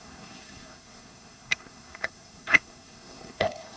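Four faint metal clicks and taps in the second half as a lag-bolt gate hinge pin is turned by hand in a wooden post and a level is set against it. The last one rings briefly.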